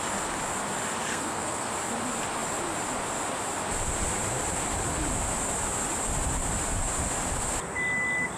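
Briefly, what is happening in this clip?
Crickets chirping in a steady, high-pitched drone.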